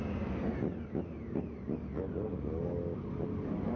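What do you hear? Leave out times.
Motorcycle engines heard from a rider's own bike: the engine winds down in pitch as the bike slows, with wind rushing on the microphone.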